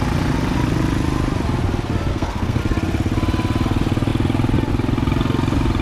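Motorcycle engine running close by at low speed, a steady low engine note with a fast even pulse, with faint voices of people along the street behind it.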